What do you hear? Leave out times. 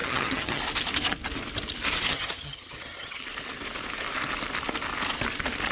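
Full-suspension electric mountain bike riding fast down a dirt and gravel singletrack: steady noise of the knobbly tyres rolling over loose ground, mixed with wind on the microphone.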